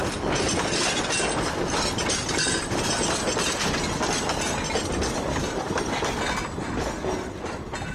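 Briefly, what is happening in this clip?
Durango & Silverton narrow gauge passenger cars rolling past, their wheels and trucks clattering and clicking over the rails.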